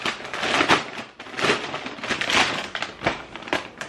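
Plastic wrapping crinkling and rustling in irregular bursts as a package is unwrapped by hand.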